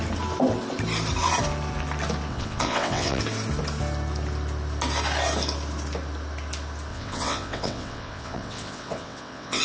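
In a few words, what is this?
stirring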